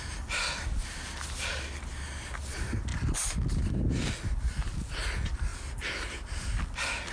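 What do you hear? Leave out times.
A man breathing hard and gasping after sprinting a full flight of stairs without a break. The breaths are loud and irregular.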